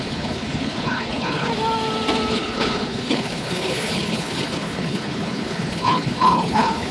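Steady engine and road noise from a vehicle moving through city traffic, with faint voices at times.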